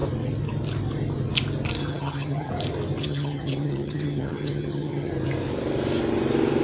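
A person chewing a mouthful of grilled tuna sandwich, the grilled bread giving many small crisp crunches, over a steady low hum.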